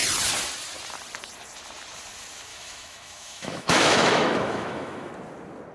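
A loud hiss from the fuse being lit fades over the first second. About four seconds in, a single firecracker goes off with one sharp bang, the loudest sound here, which rings out and dies away over about two seconds.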